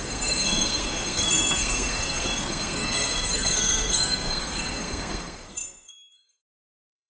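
Tinkling chimes: many short, high ringing notes scattered over a steady hiss, fading out about five and a half seconds in.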